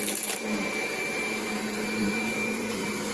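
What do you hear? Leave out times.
Kirby Sentria upright vacuum running on carpet, a steady motor hum with a high whine, its pitch sagging briefly now and then as the nozzle is pushed and pulled over the pile.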